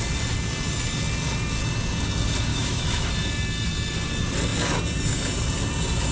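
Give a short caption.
Small electric motor and gears of a mini RC walking tractor running steadily as it drives across sand, a continuous mechanical drone.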